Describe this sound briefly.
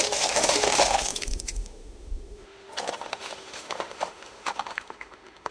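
A series of objects crushed one after another under a car tyre on asphalt.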